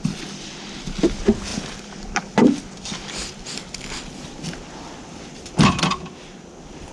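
Scattered knocks and thumps of gear being handled and set into a small aluminium jon boat, the loudest about two and a half seconds in and another near six seconds.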